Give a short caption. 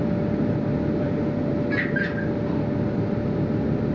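Interior of a Metro Transit A Line bus on the move.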